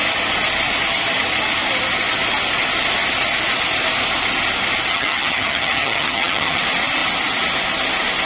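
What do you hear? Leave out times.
Band sawmill running as its blade cuts lengthwise through a large teak log: a steady, unbroken mechanical hiss and whine that holds the same level throughout.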